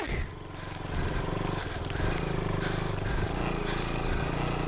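Motorcycle engine running under way, heard from on the bike, holding a steady note with small changes in pitch. A short falling sound comes right at the start.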